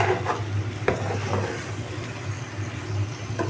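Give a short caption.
Bottle gourd and chicken being stirred and scraped against a metal pot.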